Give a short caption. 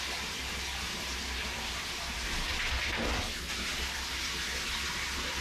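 Water running steadily from a bathtub tap.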